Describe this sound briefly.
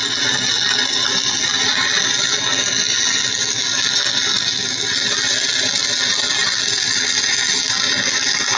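Shielded metal arc (stick) welding on steel pipe: the arc of a cellulose electrode crackles and sizzles steadily as the welder runs a downhill fill pass.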